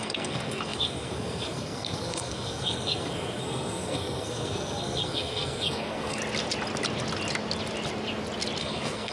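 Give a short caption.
Water trickling and splashing from hanging push-valve washbasins as hands and faces are washed, with scattered small drips and taps.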